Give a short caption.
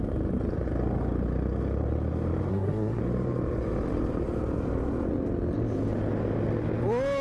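Yamaha R15 V3's single-cylinder engine running under way, its pitch climbing and dropping back in steps as it accelerates through the gears.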